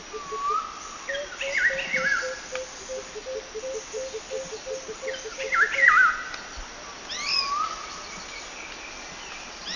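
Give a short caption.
Several wild birds calling.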